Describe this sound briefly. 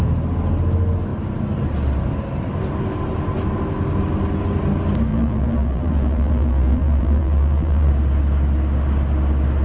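Bus interior noise while under way.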